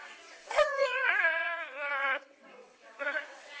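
A person making a drawn-out, high-pitched whining cry that wavers in pitch, lasting about a second and a half from about a second in, followed by shorter broken vocal sounds near the end.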